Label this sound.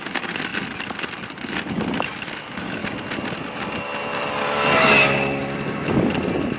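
kick scooter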